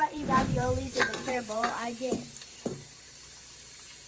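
Kitchen tap water running into mixing bowls in the sink while dishes are washed, a steady hiss. Children's voices sound over it for the first two seconds or so.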